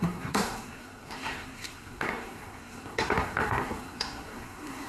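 A few faint clicks and light knocks from a Noxxa electric pressure cooker's lid being twisted to unlock and lifted off, once all the steam has been let out.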